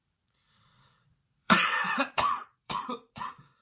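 A person coughing: a fit of four coughs that starts a little before halfway, the first the loudest and longest.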